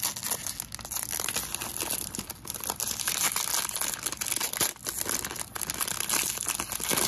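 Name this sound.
packaging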